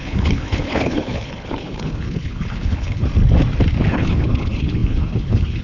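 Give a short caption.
Wind buffeting the camera microphone as a mountain bike rolls fast down dirt singletrack on Maxxis DHF tyres, with a steady tyre rumble and scattered clicks and rattles from the bike over bumps.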